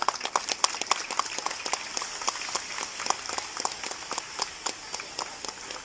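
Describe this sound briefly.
A small group of people clapping by hand.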